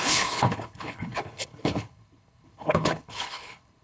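Cardboard sleeve sliding off a headphone box with a brief scrape that ends in a sharp click, then a few short knocks and taps as the bare cardboard box is handled.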